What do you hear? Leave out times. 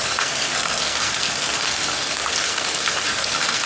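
Heavy rain falling steadily on trees and roofs: a dense, even hiss of countless drops pattering, with no thunder.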